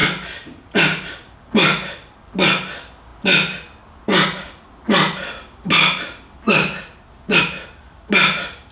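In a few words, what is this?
breathing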